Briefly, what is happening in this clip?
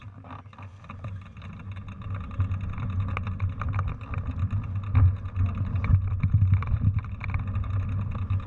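Heavy wind rumble on a handlebar-mounted camera's microphone, with the clatter and knocks of a mountain bike jolting over a rough dirt trail.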